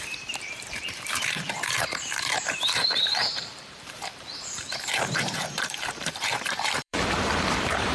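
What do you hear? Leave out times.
Giant panda biting and chewing a raw carrot: crisp, sharp crunches at irregular intervals with chewing between.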